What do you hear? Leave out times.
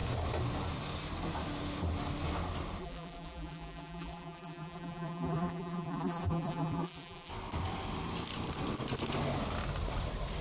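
Rear-loading garbage truck's engine idling with a steady hum, with loud bangs and clatter from loading at the back of the truck.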